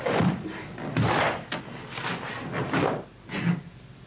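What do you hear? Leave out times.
A karate practitioner performing Goju-ryu's Shisochin kata: about a dozen sharp swishes and thumps at uneven intervals, from the gi snapping with strikes and feet stepping on a wooden floor.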